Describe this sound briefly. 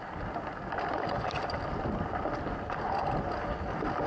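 Mountain bike riding fast over a dirt singletrack: a steady rush of knobby tyres on dirt, with frequent sharp knocks and rattles as the bike hits bumps.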